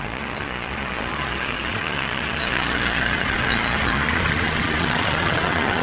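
Road traffic noise with a low rumble, a heavy vehicle growing louder from about one and a half seconds in.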